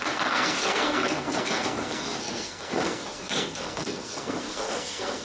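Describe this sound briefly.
Latex modelling balloon being knotted by hand at the neck: the rubber rubs and stretches under the fingers.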